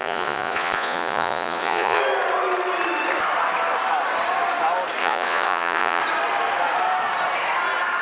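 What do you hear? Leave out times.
Live game sound in a high school gym: indistinct crowd and player voices echoing in the hall, with a basketball bouncing on the hardwood floor.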